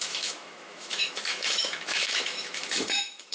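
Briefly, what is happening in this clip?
Steel linear guide rail and carriage blocks being handled: irregular metal clinks and knocks among rustling plastic wrapping.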